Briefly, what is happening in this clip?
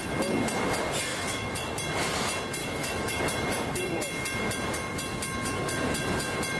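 A freight train of autorack cars rolling past close by.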